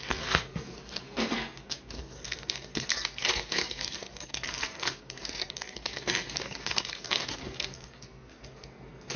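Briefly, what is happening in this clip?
Foil trading-card packs from a 2020 Panini Playoff football blaster box being torn open and crinkled, with the cardboard box and cards handled, in a run of irregular crackling and ripping sounds.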